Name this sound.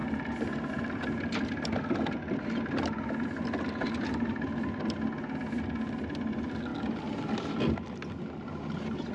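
outboard motor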